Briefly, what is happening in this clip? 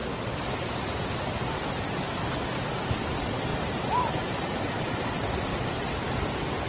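Steady rush of a waterfall and the rocky stream at its foot, unbroken throughout.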